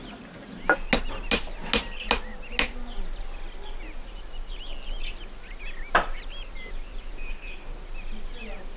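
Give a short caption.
Chef's knife chopping potatoes on a wooden cutting board.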